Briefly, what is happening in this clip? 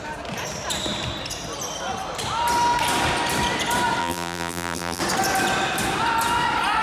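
Sneakers squeaking and footsteps on a hardwood sports hall floor as players run and cut, with shouts among them, echoing in a large hall.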